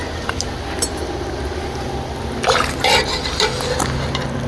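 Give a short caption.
A long-handled metal skimmer clinking and scraping against the kazan and the serving platter as boiled meat is lifted out.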